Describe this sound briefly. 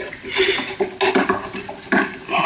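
Screwdriver working the terminal screws of an electrical outlet as a wire loop is tightened under them.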